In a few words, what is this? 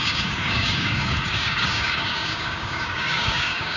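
steam locomotive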